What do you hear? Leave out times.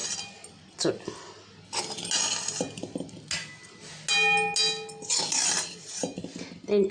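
Steel spoon clinking and scraping against a stainless steel plate while upma is served.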